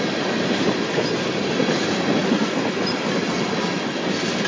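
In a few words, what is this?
freight train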